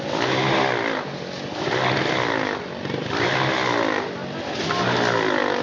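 Honda CRF four-stroke dirt bike revving inside a steel-mesh globe of death. The engine pitch rises and falls about every second and a half as the bike loops the sphere, and settles into a steadier, layered drone about four and a half seconds in.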